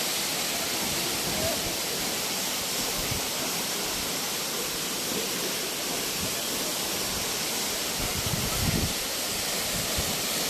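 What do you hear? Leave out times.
Waterfall crashing into its plunge pool close by.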